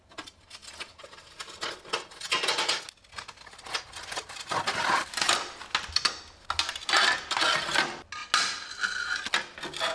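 Loose glass panes and debris being handled inside an old enamelled steel cabinet with a glass door, opened by gloved hands: irregular clinks, scrapes and rattles of glass on metal, busiest about halfway through.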